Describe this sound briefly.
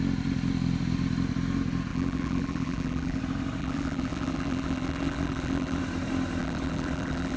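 2007 Honda CBR1000RR's inline-four engine idling steadily through an aftermarket Dan Moto exhaust.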